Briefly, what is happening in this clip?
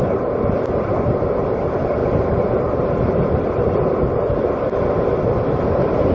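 Steady running noise of a vehicle on the move, an even rumble with a faint steady engine tone and no change in speed.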